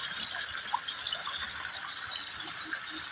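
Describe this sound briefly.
River water flowing past the bank as a steady rushing hiss.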